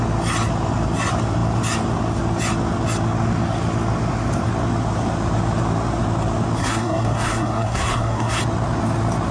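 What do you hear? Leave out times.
A child's paintbrush scraping against a birdhouse in short strokes.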